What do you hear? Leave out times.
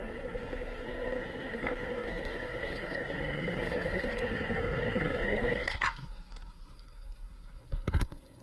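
Underwater recording of a boat's motor running: a short splash-like sweep as the camera goes under.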